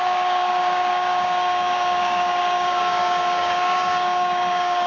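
A Brazilian television commentator's drawn-out goal shout, one long note held steady and dipping slightly near the end, over stadium crowd noise as a goal is scored.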